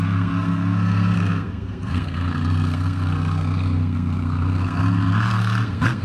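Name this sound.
monster truck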